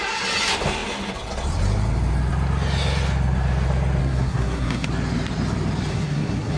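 1958 Chevrolet half-ton pickup's V8 engine being started: a short crank, then it catches about one and a half seconds in and settles into a steady idle.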